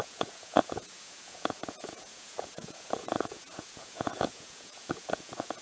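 Irregular scraping and knocking of clothing rubbing against a body-worn action camera's microphone as the wearer walks, several short bumps a second.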